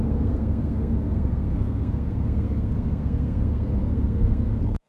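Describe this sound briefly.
Inside a moving coach.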